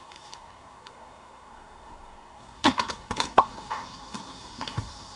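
Leather backpack being handled as a padded case is slid into it: a run of knocks and rustles starting about halfway through, with a short rising squeak among them and a heavier thump near the end.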